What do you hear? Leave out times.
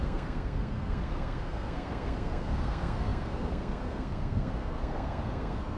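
Steady city street traffic: a constant low rumble of passing cars and trucks.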